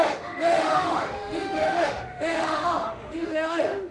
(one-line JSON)
{"title": "Pl. du Village, Dunkerque, France - Carnaval de Dunkerque - Mardyck", "date": "2020-02-15 16:00:00", "description": "Dans le cadre du Carnaval de Dunkerque - Bourg de Mardyck (Département du Nord)\nBande (défilée) de Mardyck\n\"Libérez les harengs !\" - le défilée prend fin...", "latitude": "51.02", "longitude": "2.25", "altitude": "3", "timezone": "Europe/Paris"}